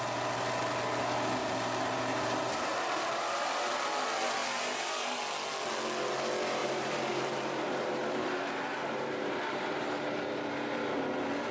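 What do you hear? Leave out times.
Engines of two drag-racing cars, a gasser and a muscle car, held at steady revs on the starting line.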